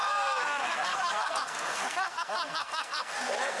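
Excited voices exclaiming and laughing in reaction to the play, with drawn-out, high-pitched vocal sounds rather than words.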